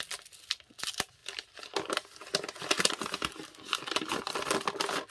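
Paper wrapping crinkling and rustling as it is pulled open by hand, with many quick, irregular crackles.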